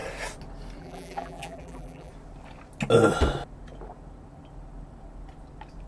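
Small slurping and chewing sounds from a spoonful of stew, then one loud burp about three seconds in.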